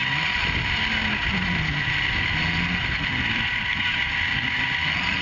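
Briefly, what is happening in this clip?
Vaterra Twin Hammers RC rock racer's electric motor and drivetrain whining as it drives, the pitch rising and falling over and over with the throttle, over a steady high whine. Under it runs the hiss and crunch of the tyres on gravel.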